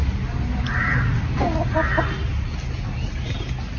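Backyard chickens feeding, with soft clucking and two short caws about a second apart, typical of crows, over a steady low rumble.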